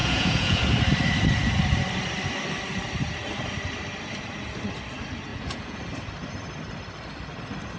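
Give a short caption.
Electric multiple-unit passenger train running on overhead-wire track, its traction motors whining with tones that rise in pitch as it gathers speed.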